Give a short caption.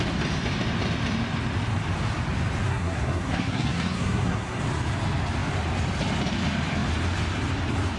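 Norfolk Southern double-stack intermodal freight train's container well cars rolling past close by: a steady, loud rumble of steel wheels on rail.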